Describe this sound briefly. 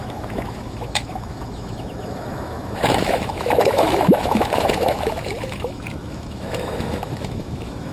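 Hooked mooneye splashing at the surface and being scooped into a landing net.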